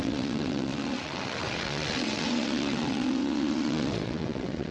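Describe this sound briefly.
KTM 640 Adventure's single-cylinder engine running hard under load on a dirt road.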